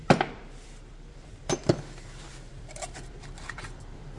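Sharp metal-on-metal clinks from a loosened brake caliper and its bolts being handled. Two pairs of clinks come about a second and a half apart, then a few fainter taps.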